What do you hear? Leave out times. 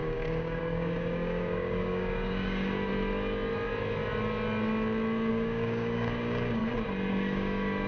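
MG Metro race car's A-series four-cylinder engine running hard under race load, heard from inside the cabin.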